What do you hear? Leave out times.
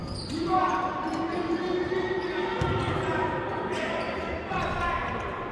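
Basketball bouncing on a gym floor, with players' voices echoing around a large gym.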